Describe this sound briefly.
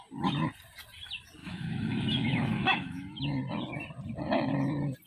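Dogs growling in long low rumbles.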